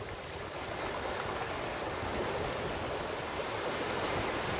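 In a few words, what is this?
waves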